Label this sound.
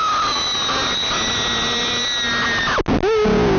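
scream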